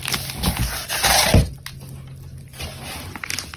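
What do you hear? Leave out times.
A parcel being opened by hand.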